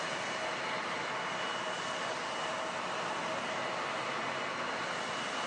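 Airbus A350-941's twin Rolls-Royce Trent XWB turbofans at takeoff thrust as the airliner lifts off and climbs away: a steady, even jet noise with two steady tones running through it.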